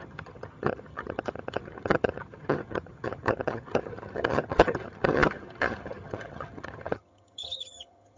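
Dry bamboo strips clicking and crackling in a dense, irregular run as they are worked by hand through the woven rim of a bamboo basket. It cuts off abruptly near the end, and a short high chirping call follows.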